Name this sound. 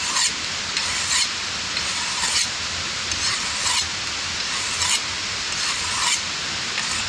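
wood scraping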